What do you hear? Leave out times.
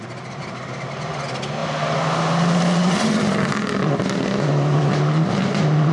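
Rally cars driving flat out on a gravel stage one after another, their engines revving hard and stepping through gear changes, the pitch rising and falling as each car passes. The sound cuts abruptly between cars.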